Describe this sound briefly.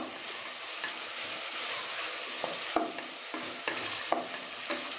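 Chopped tomatoes and onions sizzling in hot oil in an aluminium pressure cooker while being stirred with a wooden spatula, which scrapes and knocks against the pot at irregular moments.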